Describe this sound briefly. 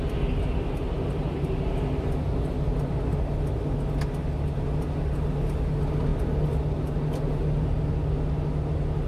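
Steady drone of a small truck's engine and tyres at highway cruising speed, heard from inside the cab, with a constant low hum throughout.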